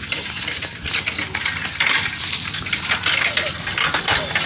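Footsteps squelching along a wet, muddy path, heard as irregular crackling clicks over a light hiss, with a run of faint, short high chirps in the first couple of seconds.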